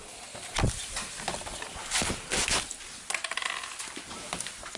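Handling noise at a whiteboard: several dull thumps and knocks, the loudest about a quarter second, a second and a half and two seconds in, with lighter clicks and taps between them.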